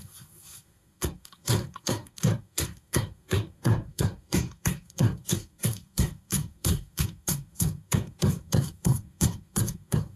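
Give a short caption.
Stone pestle pounding fish-shaped crackers in a stone mortar, crushing them to crumbs.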